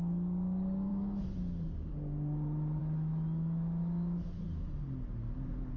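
Straight-piped Toyota Supra MKIV turbo inline-six, heard from inside the cabin, pulling through the gears. The engine note rises, drops at an upshift about a second in, rises again, and drops at a second shift about four seconds in. There is a brief hiss at each shift.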